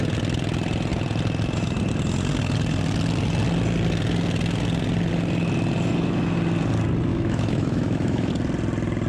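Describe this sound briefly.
Derby lawn mower's engine running loud and steady through short upright exhaust stacks, heard from the driver's seat.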